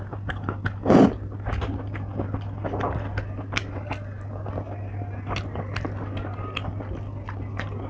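Close-miked chewing of soft young flat beans in poppy-seed paste, with many small wet mouth clicks and one much louder noise about a second in.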